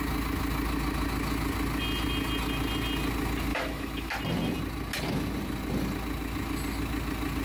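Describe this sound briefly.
A 2011 JCB backhoe loader's diesel engine idling steadily.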